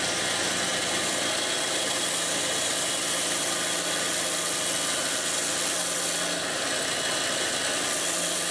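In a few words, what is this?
belt sander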